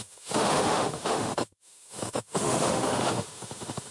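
Aerosol spray can hissing through its straw into a plastic carburettor jet assembly, in two long bursts of about a second each with shorter, fainter spurts around them, flushing out the jet passages.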